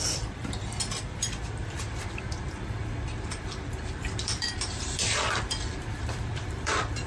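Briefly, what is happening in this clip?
Metal spoons and ladles clinking against plates, bowls and a steel hot pot as food is served, in scattered light clinks, with a steady low hum underneath.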